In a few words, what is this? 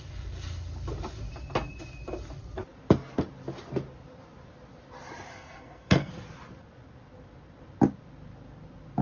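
frying pan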